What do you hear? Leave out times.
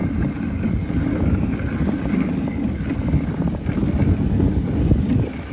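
Wind buffeting the microphone over the rumble and hiss of a moving dog sled's runners on packed snow.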